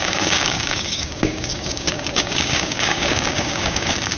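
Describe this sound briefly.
Hands crushing and crumbling dyed chalk blocks into powder: a dry, crackling crunch that keeps going.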